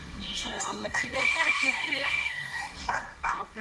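A bird gives one long, high, drawn-out call lasting about a second and a half, starting about a second in and dropping in pitch as it ends, with voices around it.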